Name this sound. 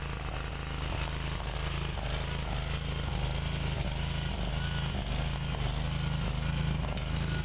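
welder and hammer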